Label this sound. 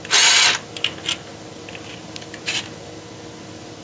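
handling noise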